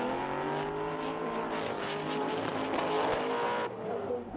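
Two drift cars' engines revving in a tandem run, pitch rising and falling, with tyre screech building in the middle; the noise cuts off abruptly near the end.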